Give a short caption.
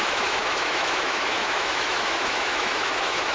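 Steady autumn rain falling on garden leaves and puddled ground: an even hiss with a few louder single drops.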